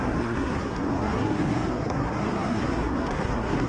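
Loud, steady rush of air buffeting a camera's microphone in skydiving freefall.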